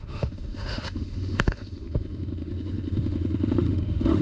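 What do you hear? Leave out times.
Pit bike's single-cylinder four-stroke engine running at low revs as the bike moves off slowly.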